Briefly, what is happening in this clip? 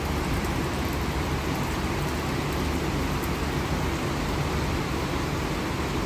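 Heavy tropical downpour of a squall, falling steadily as an even hiss of rain.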